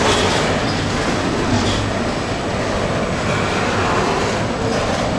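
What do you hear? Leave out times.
Double-stack intermodal well cars rolling past close by: a steady, even noise of steel wheels on rail.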